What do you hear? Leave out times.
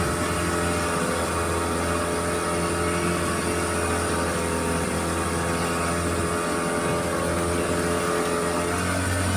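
Small boat's outboard motor running steadily as the boat travels at speed.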